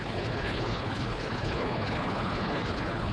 Turfmarkt, Den Haag, Nederland - Construction work
Pedestrians and other traffic around a big building excavation at the Turfmarkt, Den Haag.
Binaural recording. Zoom H2 with SP-TFB-2 binaural microphones.